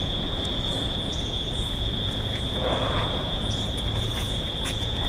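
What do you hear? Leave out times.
Insects singing in one steady, unbroken high-pitched tone, with a few faint scuffs now and then.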